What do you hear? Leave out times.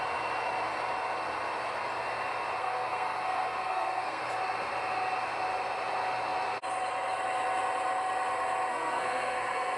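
HO-scale model train running: a steady mechanical hum with a steady whine from the locomotives' motors and running gear.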